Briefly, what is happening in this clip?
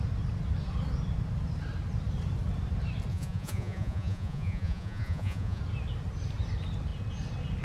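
Birds chirping: many short, falling chirps over a steady low rumble.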